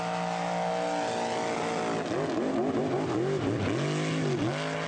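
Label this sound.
truck engine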